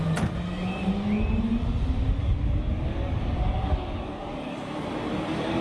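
FPV quadcopter's motors and propellers whining, the pitch climbing slowly as the drone flies, over a low wind rumble.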